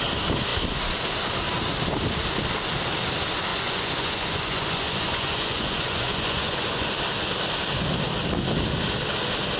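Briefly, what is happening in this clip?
Thunderstorm with driving rain and high wind.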